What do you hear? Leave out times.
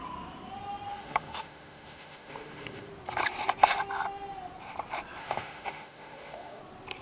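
A young child's voice in the background.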